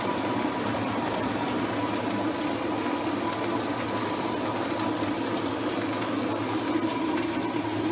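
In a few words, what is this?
destemmer-crusher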